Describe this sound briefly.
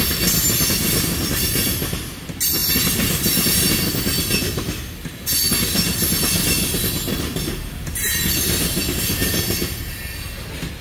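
Freight train tank cars rolling past at low speed.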